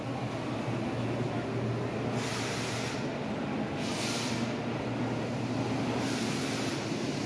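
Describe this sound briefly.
Vintage R1/R9 subway train standing at a station platform.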